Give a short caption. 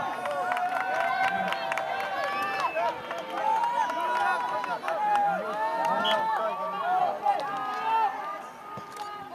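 Many overlapping voices of a small outdoor crowd of football spectators talking and calling out.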